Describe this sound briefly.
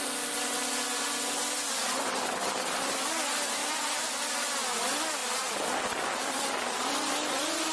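DJI Mavic 2 Pro quadcopter's motors and propellers whining, heard from a microphone on the drone itself.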